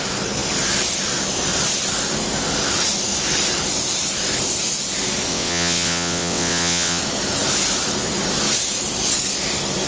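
Gravity-feed paint spray gun with a 1.6 mm setup at about 1 bar hissing steadily as it atomises 2K filler onto a car panel in wet-on-wet coats. The hiss swells and eases about once a second with each pass of the gun.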